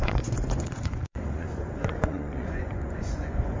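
Wind rumbling on the microphone outdoors, a steady low noise without distinct events, broken by a split-second dropout a little over a second in; a man's voice begins at the very end.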